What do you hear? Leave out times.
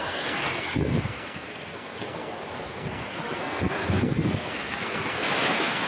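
Sea surf washing over a shallow rocky reef and breaking on the rocks, a steady rush that swells and eases. Wind buffets the microphone in short low gusts.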